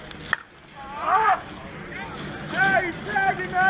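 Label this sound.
softball bat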